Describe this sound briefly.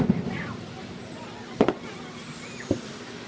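Aerial fireworks shells bursting: four sharp bangs at uneven intervals.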